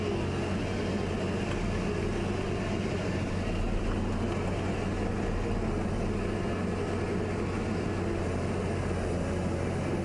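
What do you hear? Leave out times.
A 220-horsepower New Holland tractor's engine running steadily under load while it drives a rotary ridger through the soil, forming potato ridges. It is heard from inside the cab.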